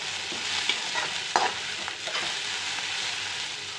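Chopped onions sizzling in oil in a steel kadhai while being stirred, with a couple of short scrapes of the spoon against the pan about a second and one and a half seconds in.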